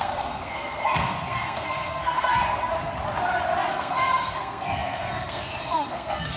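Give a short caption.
Basketball bouncing on a hardwood gym floor during play, amid continuous spectator chatter and shouts in the gymnasium.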